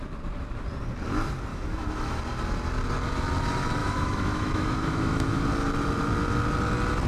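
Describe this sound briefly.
Royal Enfield Interceptor 650's parallel-twin engine at full throttle.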